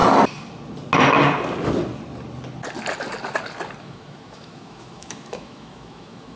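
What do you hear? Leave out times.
A cold drink being made in a glass: juice and sparkling water poured over ice, with clinks and knocks of glass and cans on the counter. It comes as a string of separate sounds with short gaps.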